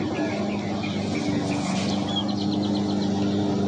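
Lawn mower engine running steadily as a low hum. About halfway through, a brief run of faint high chirps.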